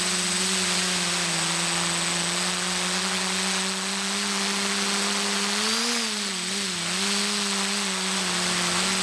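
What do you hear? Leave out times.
XJ470 hexacopter's electric motors and propellers buzzing in flight, heard from the onboard camera. The pitch wavers and swells briefly as the throttle changes, over a steady high whine and a rush of air.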